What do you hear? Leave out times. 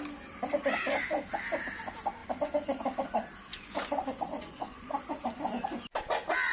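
Backyard flock of hens and a rooster clucking in quick runs, with a few louder, higher calls among them: excited chickens let out of the coop and rushing for food.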